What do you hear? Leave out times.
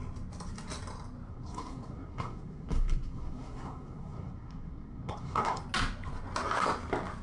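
Trading cards and their packaging being handled.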